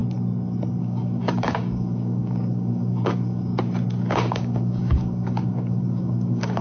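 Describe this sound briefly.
A cardboard product box being handled on a table: faint rubbing and light taps.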